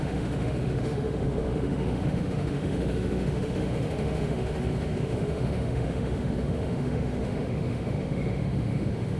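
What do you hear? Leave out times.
Busy market crowd chatter, many voices blending into a steady din, over a steady mechanical hum.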